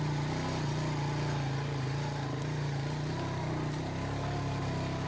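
A vehicle engine running steadily, a constant low hum with an even hiss over it.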